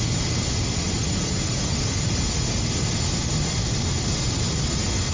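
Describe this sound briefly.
Steady hiss and rumble of an industrial plant with steam venting.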